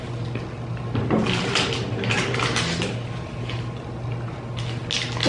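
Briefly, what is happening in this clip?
Small clicks and rustles of people eating a chocolate bar and handling its wrapper, in two short clusters, over a steady low hum.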